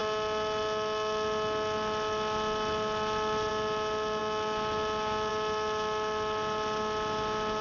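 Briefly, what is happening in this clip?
Electric motor and propeller of an FPV flying wing, heard from the onboard camera, running at a steady pitch under constant throttle.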